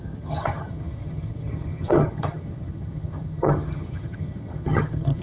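A plastic ladle and ceramic bowls knocking against a black stone pot and the table while rice porridge is served: about five separate knocks and clinks, the sharpest about two seconds in.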